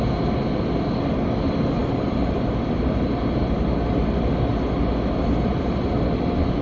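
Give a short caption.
Steady low rumble and hiss from a stopped car with its engine idling, heard from inside the cabin.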